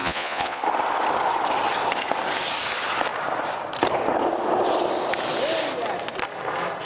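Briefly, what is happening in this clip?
Ice hockey shooting drill: sticks slapping pucks and pucks smacking off a goalie's pads, sharp cracks at irregular intervals, over the steady scrape of skates on the ice.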